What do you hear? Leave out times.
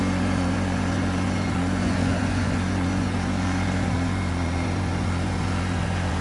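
ATV (four-wheeler) engine running under way.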